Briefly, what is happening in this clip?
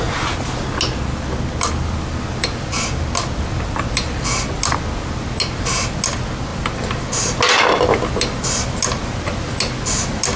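Scattered light metallic clicks and ticks at an irregular pace from a Craftsman 3-ton floor jack's handle and pump mechanism being worked.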